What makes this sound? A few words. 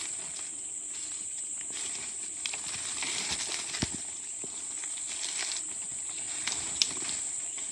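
footsteps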